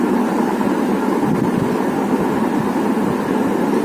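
Steady, even background hiss of room noise with no voice, with a faint brief blip about one and a half seconds in.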